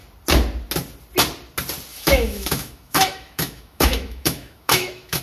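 Drumsticks tapping a steady beat, a little over two strokes a second, on a homemade drum kit of foil-covered school chairs and a sheet of paper. A foot stamping on cardboard as the bass drum adds a deep thump on every fourth stroke.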